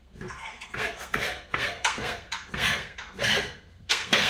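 Wooden board rubbing and scraping against wood in a run of short strokes, about two or three a second, as it is worked into place by hand.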